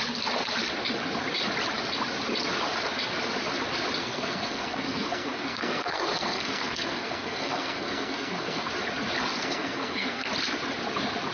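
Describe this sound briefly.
Shallow stream running over rocks, with irregular splashing and dripping as a slab of raw pork is rinsed by hand in the water.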